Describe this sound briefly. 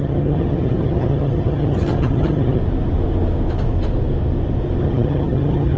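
Vintage electric tram running, heard from inside the driver's cab: a steady low rumble of wheels on rail and motor, with scattered clicks and knocks throughout.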